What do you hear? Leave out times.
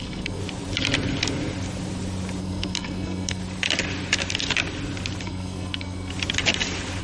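Two fallow deer bucks fighting with locked antlers: irregular clicking and clacking of antler on antler, with a few sharper knocks scattered through.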